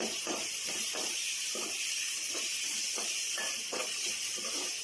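Capsicum and onion frying in an aluminium kadai with a steady sizzle, while a spatula stirs and scrapes the pan at about two to three strokes a second, working the freshly added spice powders into the vegetables.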